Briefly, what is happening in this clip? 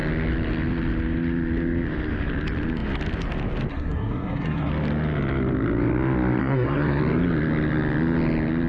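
Onboard sound of a Stark Varg electric motocross bike racing flat out on wet beach sand.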